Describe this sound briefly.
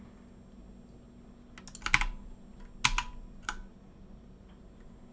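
Computer keyboard typing: a few scattered keystrokes.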